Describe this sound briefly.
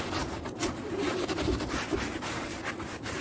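A soapy sponge scrubbing greasy wooden kitchen cabinet doors: a wet, scratchy rubbing in quick back-and-forth strokes.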